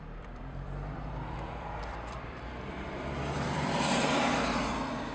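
Steady engine and road hum heard from inside a moving car. A rush of tyre and road noise from a passing vehicle swells to a peak about three and a half seconds in, then fades.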